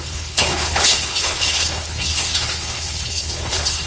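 Bacon and seasonings sizzling in a steel stockpot on a gas burner, with a couple of sharp clinks about half a second and a second in, then lighter clicks and scrapes of a utensil stirring in the pot.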